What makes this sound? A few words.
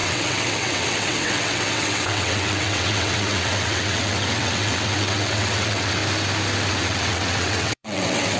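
hum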